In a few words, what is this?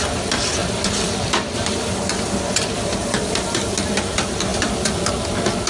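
griddle frying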